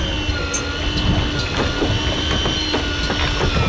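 Electric fishing reel winding in line under load: a steady motor whine that dips slightly in pitch now and then, with scattered clicks and knocks.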